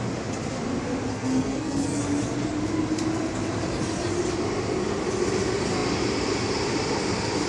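MTR M-Train metro car pulling out and accelerating, heard from inside the car. A motor whine rises steadily in pitch over several seconds above the running rumble, which grows a little louder.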